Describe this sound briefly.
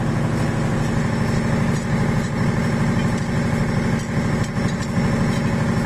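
Loud, steady engine-room machinery noise: a running engine at constant speed with a deep hum and a fast, even pulse.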